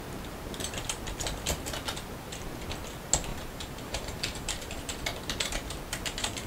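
Computer keyboard typing: faint, irregular key clicks, many in quick succession.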